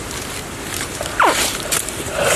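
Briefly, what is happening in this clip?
Dry leaf litter rustling and crackling as a baby crocodile crawls through it and is handled.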